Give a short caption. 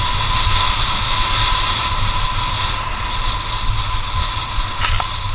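Wooden sled sliding fast over packed snow: a steady hiss from the runners over a low rumble, with a few sharp knocks from bumps in the track.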